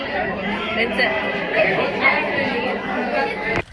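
Several people talking at once, an overlapping chatter of voices with no one voice standing out; it cuts off suddenly just before the end.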